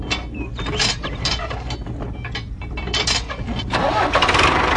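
Small clicks and rattles of a toy trailer's hitch ring and a small metal bolt being handled and fitted into a toy tractor's hitch, thicker near the end. It opens with a brief rising-and-falling tone.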